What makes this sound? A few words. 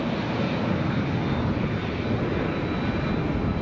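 jet engine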